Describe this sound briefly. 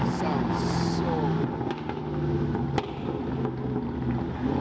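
A BMW X6's engine runs at low speed as the car rolls slowly along a street, a steady low drone.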